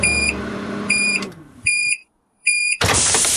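Microwave oven beeping four times at even intervals, its end-of-cycle signal, then a sharp click as the door pops open, followed by a rush of noise that fades away.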